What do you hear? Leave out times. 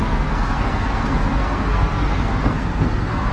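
Steady city road traffic.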